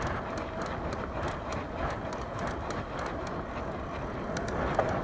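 Mountain bike rolling along a paved road, heard from the handlebars: a steady rush of wind and tyre noise, with frequent light clicks and rattles from the bike.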